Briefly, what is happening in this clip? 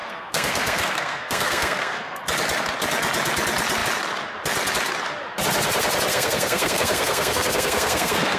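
Automatic gunfire in bursts of rapid shots: a run of short bursts.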